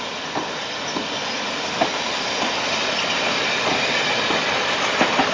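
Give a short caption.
A train of diesel multiple unit carriages with a steam tank locomotive coupled behind rolling in past the platform. It grows steadily louder as it nears.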